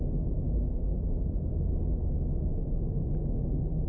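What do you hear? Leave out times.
Mazda MX-5 RF driving on a winding road: a steady low rumble of road and tyre noise, with the four-cylinder engine's hum rising and falling slightly in pitch, heard from inside the car.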